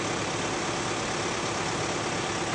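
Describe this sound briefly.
VW Amarok's engine idling as the 4WD creeps forward at the top of a steep washout.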